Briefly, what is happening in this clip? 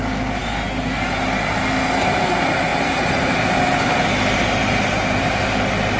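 Diesel engine of a JCB excavator running steadily as the machine works, its pitch shifting slightly now and then.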